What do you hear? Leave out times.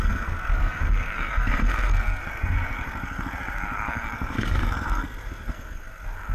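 Twin-shock motocross bike's engine ticking over at idle while stopped, with wind rumbling on the helmet-mounted microphone.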